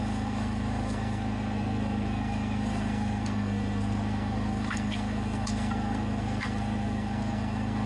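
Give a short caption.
A steady low machine hum, with a few short sharp clicks.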